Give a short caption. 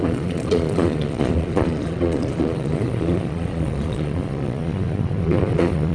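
Hot water pouring in a thin stream into a pot of thick masala paste as a plastic spoon stirs it through, thinning the paste into curry gravy; a few light knocks of the spoon against the aluminium pot.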